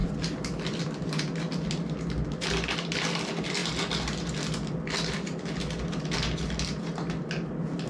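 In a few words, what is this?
quick-release mount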